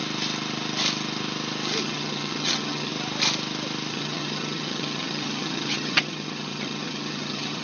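An engine running steadily at one constant pitch, with sharp clicks and knocks of rescue work on the wrecked car now and then, the sharpest a little after five and a half seconds in.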